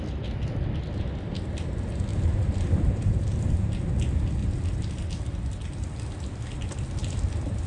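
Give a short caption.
Steady rain falling, with scattered sharp ticks of drops striking close to the microphone, over a constant low rumble.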